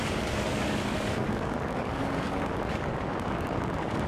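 Steady wind noise rushing over the microphone of a camera mounted on a moving snowmobile, with a faint engine note underneath.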